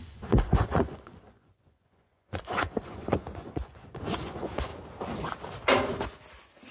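Close handling noise: a sharp knock about half a second in, then after a brief cut to dead silence, scattered clicks, rubs and rustles.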